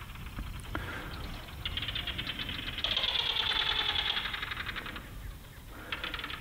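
A chorus of barking geckos calling from their burrows: rapid trains of dry tok-tok clicks from many animals calling and answering one another, with a louder stretch of dense clicking a little before the middle and a brief lull after it. It is a field recording played over a hall's speakers.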